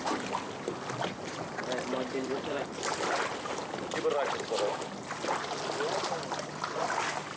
Askar, Bahreïn - Port de pêche - Askar - Bahrain
Askar - Barhain - ambiance du soir - port de pêche
المحافظة الجنوبية, البحرين, May 2021